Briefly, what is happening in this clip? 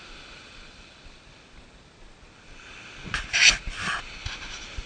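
Spinning reel being cranked to reel in surf-fishing line.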